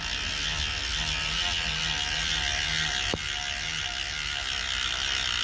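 Elite Wheels rear hub freewheeling as the rear wheel spins: the freehub's steady ratchet buzz of fast, even clicks. One sharper click stands out a little under three and a half seconds in.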